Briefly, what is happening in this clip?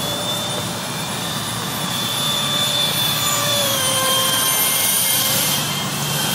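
Electric ducted fan of a small R/C Mirage 2000 park jet whining in flight.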